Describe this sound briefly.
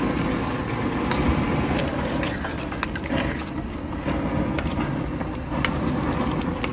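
Propane burner running steadily under a cast-iron pot, with a wooden spoon stirring thick tomato sauce and a few light knocks of spoon against pot.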